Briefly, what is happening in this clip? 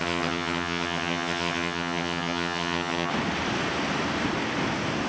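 Ocean surf breaking and washing around a rocky sea stack, a steady rush of water.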